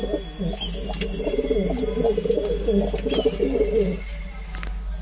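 Domestic pigeons cooing: an unbroken run of low, pulsing coos that stops about four seconds in.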